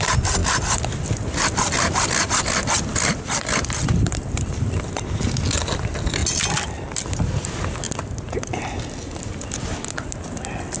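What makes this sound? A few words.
hand saw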